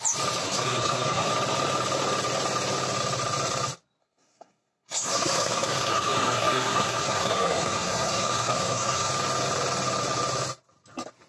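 Black household sewing machine driven by a clip-on electric motor, stitching at a steady speed in two runs: one of about three and a half seconds, a short stop, then one of about five and a half seconds. A few light clicks and knocks of handling follow near the end.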